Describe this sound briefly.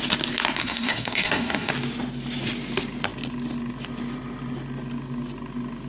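Folded paper instruction leaflet from a Kinder Surprise capsule being pulled out and unfolded by hand.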